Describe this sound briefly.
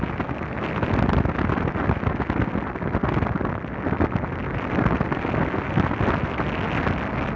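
Wind buffeting the microphone of a moving vehicle, a loud, rumbling rush of noise with road noise underneath.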